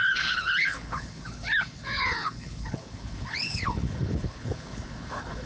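Children shrieking and squealing during a water balloon fight: a loud high-pitched shriek right at the start, then several shorter high squeals that rise and fall.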